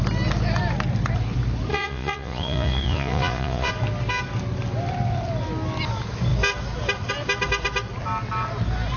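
Parade street noise: a steady low vehicle engine rumble with scattered voices from onlookers. Short horn toots sound about two seconds in, then in a quick run of honks between seven and nine seconds.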